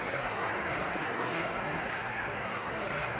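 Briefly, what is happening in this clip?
Choppy, wind-whipped lake waves breaking on the shore: a steady, unbroken rush of surf. A low steady hum sits underneath for a stretch in the latter half.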